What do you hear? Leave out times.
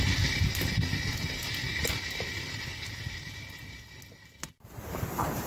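Reduced maple sap, nearly syrup, poured from a plastic pail through cheesecloth in a mesh strainer into a pot, splashing and trickling: the syrup being filtered at the finishing stage.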